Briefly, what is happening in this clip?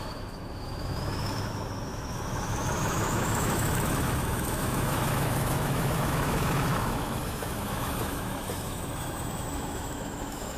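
Diesel-hauled train heard from the coach behind the locomotive, with wheel clicks over the rail joints.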